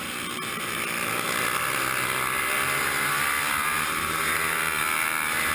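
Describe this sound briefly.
Onboard sound of a racing motorcycle's engine revving up and falling back again and again through the gears, over a steady rush of wind.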